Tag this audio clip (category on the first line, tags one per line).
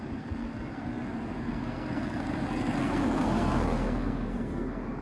Sound effects > Vehicles
car
moderate-speed
passing-by
asphalt-road
wet-road
studded-tires